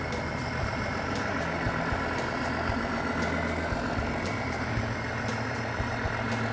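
Recorded diesel truck engine sound played through the onboard speaker of a Tamiya Knight Hauler RC tractor's sound module, running at low revs with the engine note rising and falling as the model drives. Small clicks throughout and a short burst near the end.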